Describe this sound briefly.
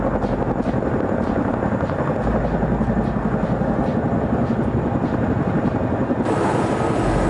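Helicopter in flight: steady rotor and engine noise that changes abruptly several times.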